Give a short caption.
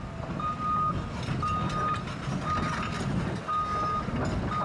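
Caterpillar hydraulic excavator running.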